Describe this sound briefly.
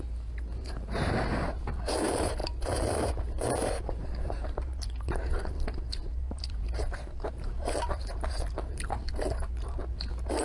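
Close-up mouth sounds of eating spicy-sour chicken offal and noodles.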